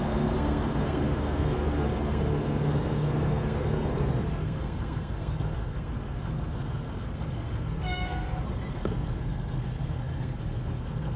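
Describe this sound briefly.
V/Line VLocity diesel railcar running at the platform, its engine note loud and steady.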